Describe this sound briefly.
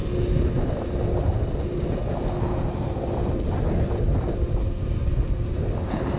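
Wind buffeting the action-camera microphone while riding a mountain bike, over steady tyre noise on wet asphalt with a faint steady hum.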